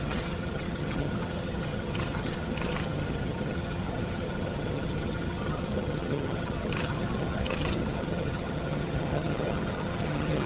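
Steady engine hum with a constant high whine, typical of a jet aircraft idling on an airport apron, under low indistinct voices and a few short clicks.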